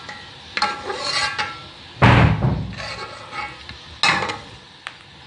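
Metal slotted skimmer knocking and scraping against an aluminium cooking pot: a few clanks, the loudest a heavy knock about one and a half seconds in, with lighter scraping between.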